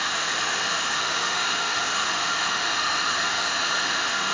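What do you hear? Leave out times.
Electric heat gun blowing steadily while shrinking heat-shrink tubing onto a battery cell's terminal tab.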